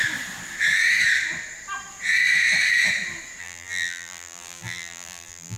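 Chimpanzee infant screaming: two long, high-pitched screams about a second and a half apart, after the end of an earlier one, then two brief faint calls. A steady thin insect drone runs underneath.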